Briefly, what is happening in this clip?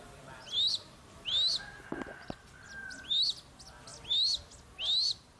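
Crested goshawk chick calling repeatedly.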